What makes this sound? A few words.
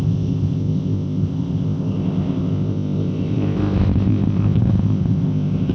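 wok stir-frying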